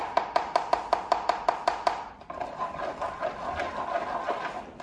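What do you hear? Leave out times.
A spoon scraping round the mesh of a plastic colander, pushing blended chile sauce through into the pot below.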